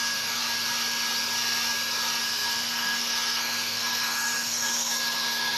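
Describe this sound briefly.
Electric hair dryer blowing steadily, a continuous rushing whir with a constant motor hum, as a bathed Persian cat's fur is dried.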